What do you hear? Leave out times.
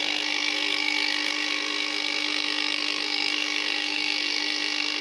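Capsule espresso machine brewing: after a few clicks and knocks.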